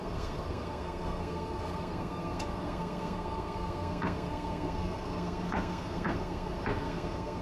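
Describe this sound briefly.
Distant gunshots from the pirates attacking the ship.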